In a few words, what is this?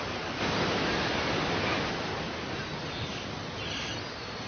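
surf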